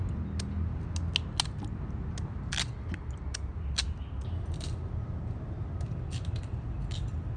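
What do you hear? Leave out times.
Knife cutting raw sweet potato held in the hand.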